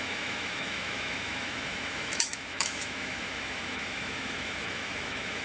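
Steady low room noise with a faint hum, broken by a couple of brief soft clicks a little after halfway.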